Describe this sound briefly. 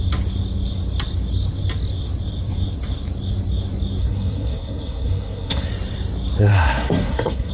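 A steady, high-pitched drone of summer insects.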